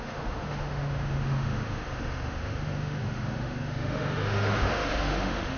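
Motor vehicle engine running in street traffic, a steady low hum that grows louder and noisier from about four seconds in.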